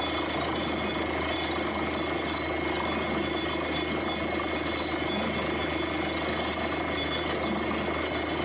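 Truck-mounted borewell drilling rig running steadily while drilling, a loud, continuous mechanical din of engine and drilling with a constant hum and a thin steady whine.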